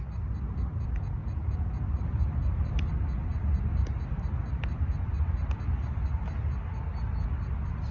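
Simulated ZIL-131 V8 engine from the 1:12 RC truck's sound module idling as a steady low rumble, with a few faint clicks now and then.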